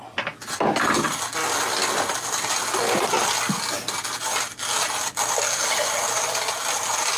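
Coffee grinder grinding beans: a sharp click about half a second in, then a steady rasping crunch.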